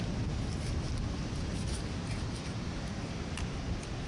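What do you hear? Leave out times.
Steady wind and ocean surf rumbling.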